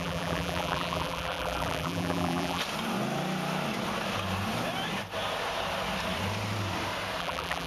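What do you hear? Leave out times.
Rock-crawler buggy's engine running and revving in repeated bursts under load as it climbs over granite boulders.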